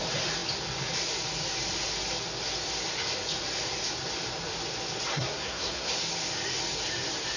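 Egg-and-tomato omelette mixture sizzling steadily in a frying pan. There is a knock right at the start and a sharper clack about five seconds in.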